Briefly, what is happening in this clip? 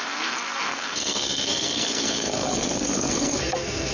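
Stihl two-stroke gas chainsaw cutting down into a squared timber beam, making the kerf cuts for a notch.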